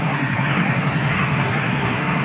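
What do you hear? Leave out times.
Diesel engine running steadily, driving the gearbox and drill rod of an R75 well-drilling rig.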